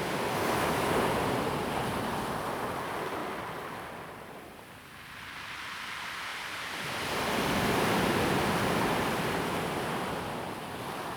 sound of the waves
Zoom H2n MS+XY +Sptial Audio